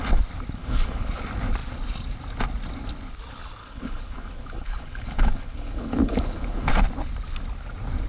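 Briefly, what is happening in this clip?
Kayak moving through choppy river water: steady rushing and lapping of water against the plastic hull, with irregular louder splashes of paddle strokes.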